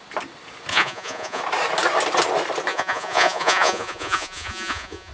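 Hands working on a metal-and-plastic RC car chassis with a hex driver: small metal parts and tools clicking and rattling, with a few sharp clicks about a second in and twice near the middle.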